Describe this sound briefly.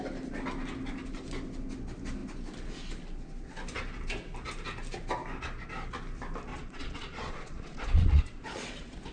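A black retriever panting steadily and rapidly while it sniffs around. A few short dull thumps stand out.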